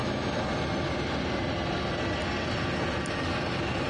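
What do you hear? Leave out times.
Cessna 208 Caravan's Pratt & Whitney Canada PT6 turboprop engine and propeller running loud and steady, heard inside the cockpit as the aircraft rolls along the runway after touchdown.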